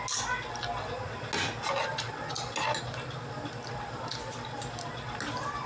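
Metal fork and spoon clinking and scraping against a plate of rice: scattered sharp clinks, the loudest about one and a half seconds in.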